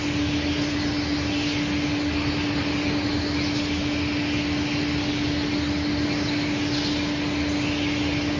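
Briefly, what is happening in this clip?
Aschersleben SZ 2000x1500x9000 guideway grinding machine running with its tilted grinding head at work: a steady hum under a constant hiss of the wheel grinding an angled slideway on a machine-bed casting.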